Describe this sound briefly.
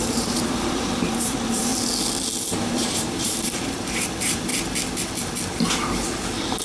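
Gillette Tech double-edge safety razor scraping through lathered beard stubble on the cheek, faint.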